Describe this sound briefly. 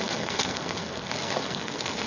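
Fatty marbled steak sizzling and crackling over charcoal on a small tabletop grill, with dense popping as fat flares up on the coals.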